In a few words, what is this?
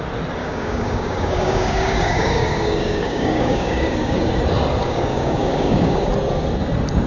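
electric scooter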